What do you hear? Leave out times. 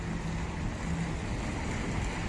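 Steady hiss of splashing water from a round fountain spilling over its rim, with rain.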